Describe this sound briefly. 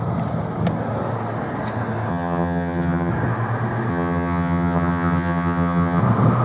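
Steady low hum of a running engine.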